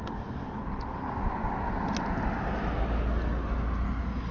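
Noise of a passing vehicle swelling and easing, with a low rumble. A few light clicks of the outboard's carburetor linkage being handled.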